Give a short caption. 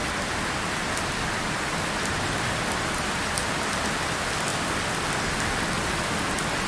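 Steady rain falling, a continuous even hiss.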